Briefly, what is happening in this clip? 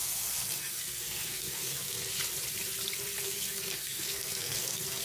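Kitchen tap running into a stainless steel sink while soapy hands are rubbed and rinsed under the stream, water splashing off them.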